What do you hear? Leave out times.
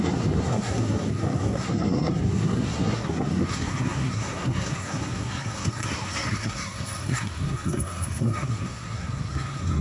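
Road traffic: heavy diesel truck engines running with a steady low rumble, and cars and motorcycles passing.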